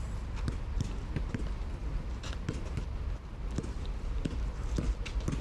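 A basketball bouncing on an asphalt court, mixed with players' footsteps: a scatter of irregular sharp thuds, over a steady low rumble.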